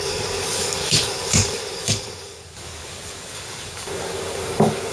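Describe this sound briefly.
Metal parts clinking and tapping as a lathe-turned coupler half and hand tools are fitted to a car alternator's shaft.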